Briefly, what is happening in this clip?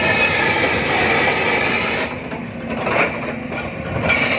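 Volvo crawler excavators working: diesel engines running under a continuous metallic squealing and clanking from the machines.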